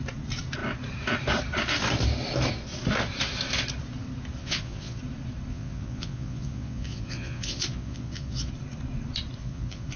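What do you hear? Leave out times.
Sharp snips and clicks of hobby tools cutting a grey plastic armour plate from its sprue and trimming the leftover nubs.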